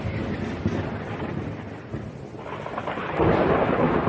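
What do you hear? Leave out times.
Thunder: a rumble dying away from a clap just before.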